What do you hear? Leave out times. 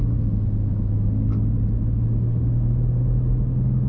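A car's engine and tyres on a wet road, heard from inside the cabin as a steady rumble.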